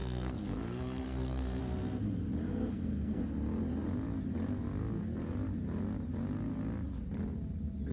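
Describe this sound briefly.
ATV engine heard from on board, revving and easing off over and over so its pitch rises and falls as the quad drives through tall grass.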